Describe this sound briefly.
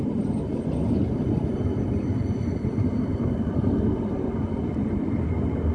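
CAF Urbos tram passing close by at low speed: a steady rolling rumble.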